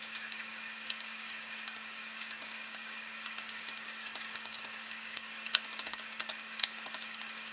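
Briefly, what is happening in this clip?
Small plastic spoon stirring and scraping a crumbly candy-kit paste in a thin plastic tray: irregular clicks, crackles and scrapes.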